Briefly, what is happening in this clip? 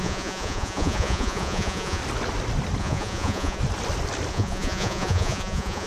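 Wind buffeting an action camera's microphone over the rush of choppy river riffles beneath a kayak.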